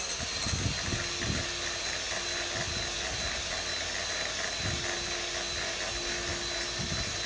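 Anex electric hand mixer running steadily, its beaters whisking cake batter in a glass bowl, with a constant high-pitched motor whine.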